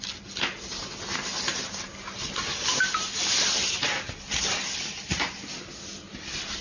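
Rustling of a thin nylon stuff sack as a rolled camping mattress is worked out of it, with two sharp clicks along the way.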